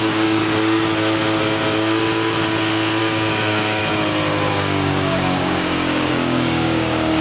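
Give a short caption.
1966 Honda CL160's parallel-twin engine running at a raised, steady speed.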